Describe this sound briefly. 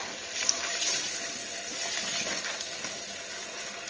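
Kitchen tap running into a stainless-steel sink as raw pork is rinsed under the stream by hand.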